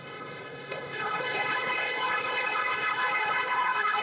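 A steady, pitched horn-like tone starts about a second in and holds unbroken for several seconds. A few light clinks of steel kitchen utensils sound near the start.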